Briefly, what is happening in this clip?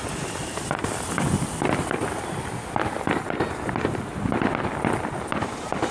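Fireworks display: aerial shells bursting in an irregular run of sharp bangs, often several in quick succession.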